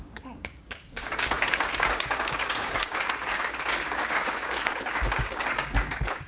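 Audience applauding, starting about a second in and dying away near the end.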